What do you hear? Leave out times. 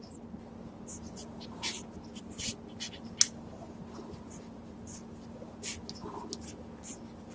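Six-day-old Entlebucher Mountain Dog puppies suckling at their mother: faint, irregular little clicks and smacks.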